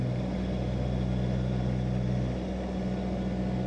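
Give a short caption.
Kubota BX1850 compact tractor's three-cylinder diesel running steadily.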